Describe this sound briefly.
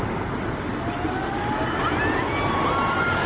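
Two trains of a GCI dueling wooden roller coaster running side by side on the wooden track: a loud, steady rumble.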